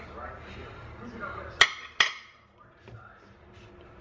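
Two sharp clicks about half a second apart: a metal spoon knocking against a refrigerated cinnamon-roll dough tube as it is worked at to open it.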